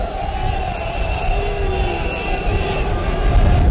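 Low, fluctuating rumble of outdoor background noise with a faint steady hum above it.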